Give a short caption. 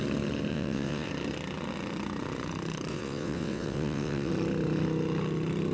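Several racing lawn mowers' small Briggs & Stratton engines running hard together, their pitches rising and falling as they rev through the turns.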